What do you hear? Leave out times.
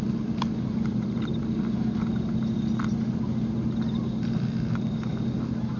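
An engine idling nearby with a steady low hum. A few faint short clicks are heard over it.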